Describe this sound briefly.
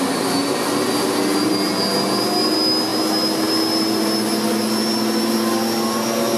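Eurocopter SA-332L1 Super Puma's Turbomeca Makila turboshaft engines spooling up during start, heard from the cockpit: a loud turbine whine with several tones rising slowly and steadily in pitch over a continuous rush.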